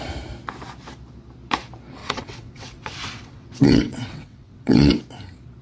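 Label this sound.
burp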